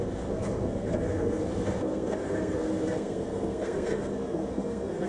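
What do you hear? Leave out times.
Foundry sand mixer running: its steel pan turns under a fixed curved scraper blade with a steady mechanical rumble and a light clatter of moulding sand.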